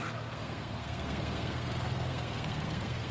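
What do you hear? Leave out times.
Air-cooled engine of an early Porsche 911 race car idling steadily.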